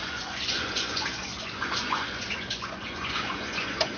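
Engine coolant running and splashing as the overfilled cooling system spills coolant out of the open bleed hole, with a small click about four seconds in.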